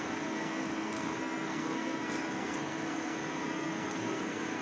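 CNC lathe running with a steady hum and one steady tone, its spindle turning while the tool slide traverses to its start position.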